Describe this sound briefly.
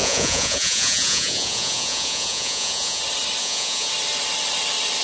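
Garrett GTP30 diesel-fuelled gas-turbine APU starting up.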